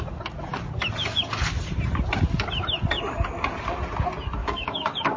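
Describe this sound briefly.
Golden heavy buff hens clucking softly while pecking feed, their beaks striking the metal feeder tray in many quick sharp clicks.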